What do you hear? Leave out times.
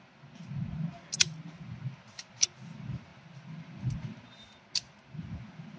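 A few sharp, separate clicks and taps of a thin repair tool working on a tablet's circuit board and connectors, over low, uneven rubbing and handling noise.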